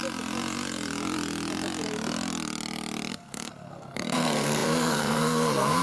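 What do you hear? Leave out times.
Small motorcycle and moped engines running hard.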